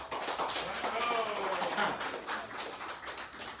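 A group clapping rapidly in a dense run of claps, with excited voices overlapping.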